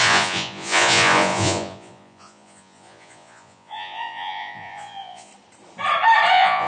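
Rooster crowing: one long, even crow about four seconds in, then a louder crow starting about six seconds in and running past the end. Before that, two loud harsh bursts in the first two seconds.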